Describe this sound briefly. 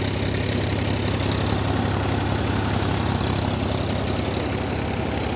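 Mahindra Yuvo 275 DI tractor's three-cylinder diesel engine running smoothly at a steady speed, driving a Surjeet thresher, whose drum and fans add a constant whirring rush as sheaves of straw are fed in. The level stays even throughout.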